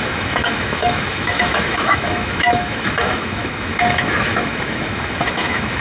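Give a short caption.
Metal spoon stirring mutton in an aluminium cooking pot over a wood fire, clinking against the pot.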